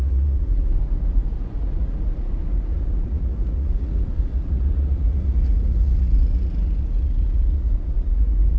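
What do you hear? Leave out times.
Car driving at low speed, heard from inside the cabin.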